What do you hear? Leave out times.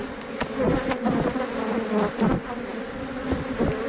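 A mass of honeybees buzzing steadily around an opened hive, with scattered short knocks and handling noises from the frames and box.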